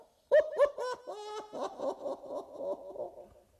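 A person's voice laughing in a run of short pitched syllables that fades out near the end.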